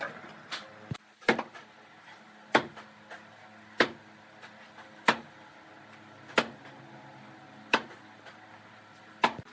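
Evenly spaced sharp blows on wood, about one every second and a quarter, over a steady hum.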